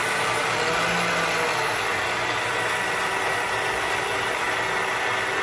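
The electric motor and four-wheel-drive gearing of a 1/6-scale FMS Suzuki Jimny RC crawler running at a steady speed, with the wheels spinning free while it sits on a stand. The sound is a steady whirr with a faint high whine.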